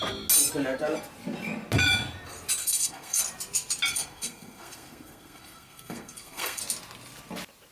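Tools striking the iron parts of a fodder chaff cutter, sharp ringing metal clanks: a loud strike right at the start, another just under half a second in and a third about one and a half seconds in, followed by lighter clinks.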